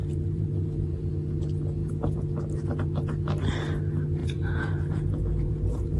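Purple slime being kneaded and squeezed between the fingers: faint, sticky squishing with small crackling clicks, a couple of louder squelches about three and a half and four and a half seconds in.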